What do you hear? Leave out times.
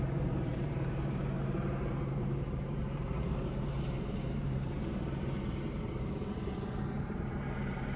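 Police helicopter circling overhead.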